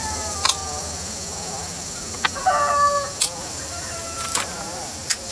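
Several sharp clicks, small strong magnets snapping onto the van's steel body through a fly net, over a steady high insect drone; a chicken clucks briefly about two and a half seconds in.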